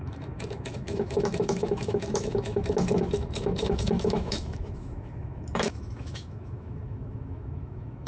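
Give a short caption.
Ratcheting combination wrench clicking in quick runs as it tightens the nuts that hold a chainsaw bar to a metal plate. Single sharp metal clicks and knocks from the parts being handled come in between.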